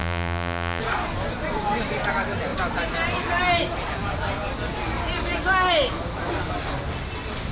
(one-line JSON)
{"title": "Minsheng St., Hukou Township - Outdoor traditional market", "date": "2017-08-26 07:34:00", "description": "Outdoor traditional market, traffic sound, vendors peddling, Binaural recordings, Sony PCM D100+ Soundman OKM II", "latitude": "24.90", "longitude": "121.05", "altitude": "85", "timezone": "Asia/Taipei"}